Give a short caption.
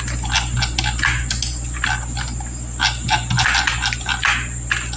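Computer keyboard being tapped.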